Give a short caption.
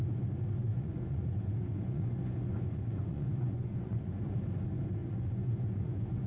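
Boeing 747-8i cabin noise heard from a window seat over the wing: a steady, loud low rumble of its GEnx engines mixed with the rush of air past the fuselage, heard during the descent.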